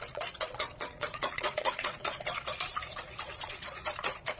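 Wire whisk beating two raw eggs in a stainless steel bowl: quick, even strokes, the whisk clicking against the metal bowl several times a second.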